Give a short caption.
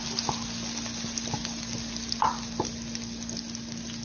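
Butter sizzling as it melts in a hot frying pan.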